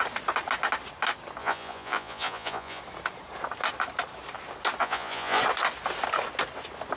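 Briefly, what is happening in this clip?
Folding camp table being assembled: sharp clicks and light metallic rattles as the thin metal leg frame pieces are fitted and locked into place, coming irregularly and sometimes in quick little clusters.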